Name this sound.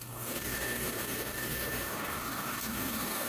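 oil burner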